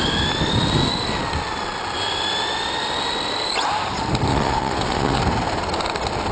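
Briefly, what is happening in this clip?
Brushless electric drive of an Axial Exo RC buggy (Tekin RX8 speed controller, 4600 four-pole motor on a 3S battery) whining as it drives over pavement, the pitch sliding up and down with the throttle over tyre rumble.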